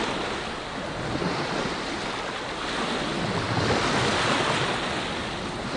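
Small sea waves washing over a shingle shore at a river mouth, an even rush of water over pebbles that swells a little in the middle, with wind on the microphone.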